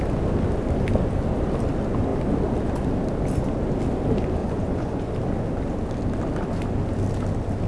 berlin, plänterwald: spreeufer - the city, the country & me: icebreaker
icebreaker opens a ship channel through the ice
the city, the country & me: february 12, 2012